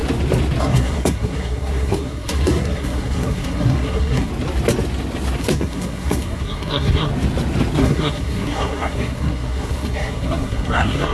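Inside a Mahindra SUV driving slowly over a rough dirt and gravel track: a steady low engine and road rumble. A few sharp knocks and rattles sound as the vehicle hits bumps, the loudest about five and a half seconds in.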